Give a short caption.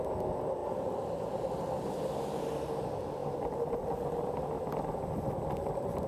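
Xiaomi M365 electric scooter riding on wet pavement: muffled rolling and wind noise, with a faint motor whine that slides in pitch as the speed changes.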